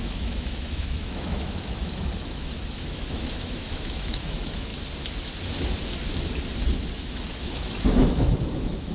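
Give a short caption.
Thunderstorm: steady rain hissing.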